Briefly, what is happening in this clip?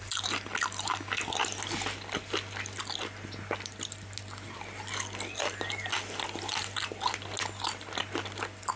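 Close-miked biting and chewing of crispy pan-fried vegetable dumplings: a steady run of small crunches and mouth clicks.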